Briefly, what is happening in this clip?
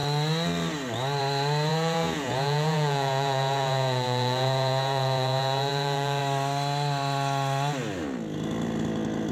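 Two-stroke chainsaw running at high revs while cutting into a thick tree trunk.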